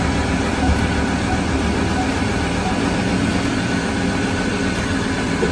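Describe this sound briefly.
Ford Ranger pickup's engine idling steadily, a constant low drone.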